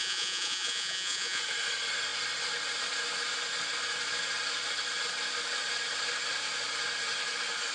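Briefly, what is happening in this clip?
MH-2000-6SP stone grain mill running under load, its electric motor turning the twill-cut grindstones that mill dried chili into fine powder. It gives a steady whirring hiss that does not change.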